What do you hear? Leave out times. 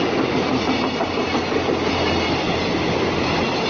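Container flatcars of a long freight train rolling past, their wheels clacking over the rail joints in a steady pulsing rhythm.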